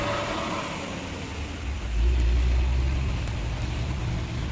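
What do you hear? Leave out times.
Motor vehicles passing on a road: a low engine hum.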